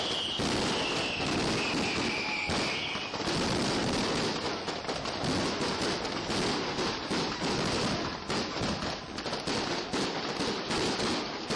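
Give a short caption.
Fireworks display.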